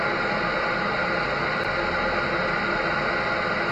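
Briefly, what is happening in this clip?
Clothes dryer running: a steady, unbroken whooshing whir with a constant hum, used as white noise to lull a baby to sleep.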